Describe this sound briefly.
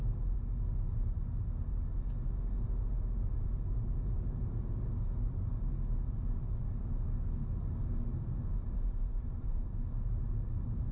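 A car driving, heard from the car itself: a steady low rumble of engine and road noise with no marked changes.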